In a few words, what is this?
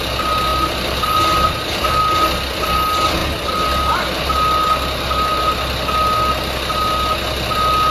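reversing alarm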